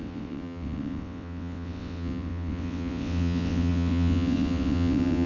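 Diesel engine of a CCC Wittke side-loader garbage truck running low, then revving up with a rising pitch from about two and a half seconds in as the truck pulls away.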